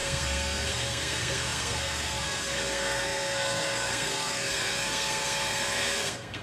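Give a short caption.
Electric dog grooming clipper (Andis five-speed) fitted with a two guard, running steadily with an even hum as it is worked through the coat.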